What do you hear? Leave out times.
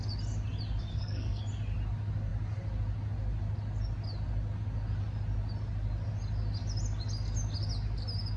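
Small birds chirping and singing in several short bursts over a steady low rumble.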